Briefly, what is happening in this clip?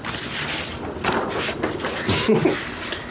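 Large sheets of drawing paper being lifted, flipped and slid over a stack, rustling in short strokes, with a brief pitched sound.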